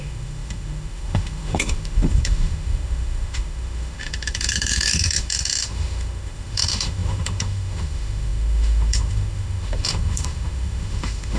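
Scattered plastic clicks and knocks from a BMW E36 fuel pump and level sender assembly being handled and unlatched in the tank opening, with a short scraping rustle about four and a half seconds in, the loudest moment.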